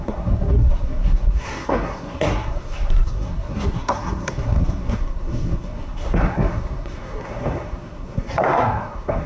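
A long pine board being handled on a wooden workbench: irregular knocks and bumps as it is lifted, turned over and set down, with two louder scraping slides near the end.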